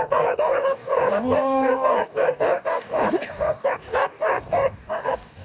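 Young Bhote (Himalayan mastiff-type) dog barking rapidly and aggressively, about three barks a second, with one longer drawn-out cry about one and a half seconds in; the barks grow a little fainter near the end.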